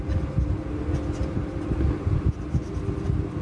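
A steady mechanical hum over a low rumble, with light scratching of a pen on paper.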